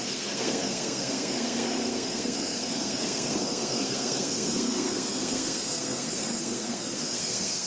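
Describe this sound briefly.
Steady industrial machinery noise of a plastic drum blow-molding line running, with a constant high whine over it.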